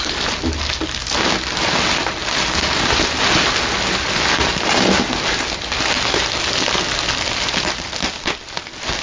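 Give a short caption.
Plastic bubble wrap crinkling and crackling with many sharp little cracks as it is handled and pulled away from the underside of a computer hard-drive case, where melted rubber feet have glued it to the case.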